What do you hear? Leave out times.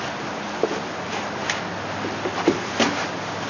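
Owls hooting.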